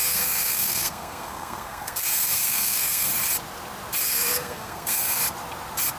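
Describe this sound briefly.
Bee-repellent spray hissing out of its container onto a bare hand in bursts.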